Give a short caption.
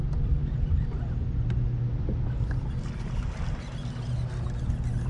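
Steady low hum of the bass boat's bow-mounted trolling motor, with wind buffeting the microphone.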